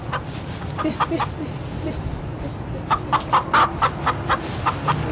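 Domestic chickens clucking: short, repeated clucks, with a quicker run of louder clucks about two and a half to four seconds in.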